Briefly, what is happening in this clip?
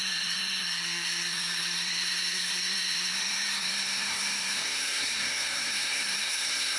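Radio-controlled Schweizer 300 scale model helicopter spooling up.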